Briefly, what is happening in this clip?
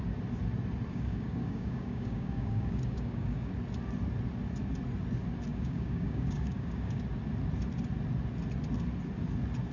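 Steady low rumble of a commercial kitchen's background machinery, with a few faint light ticks over it.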